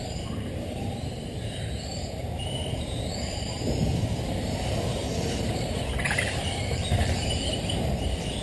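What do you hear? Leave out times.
Electric RC race cars lapping an indoor carpet track: motors whining up and down in pitch again and again as the cars accelerate and brake, over a steady reverberant hall rumble.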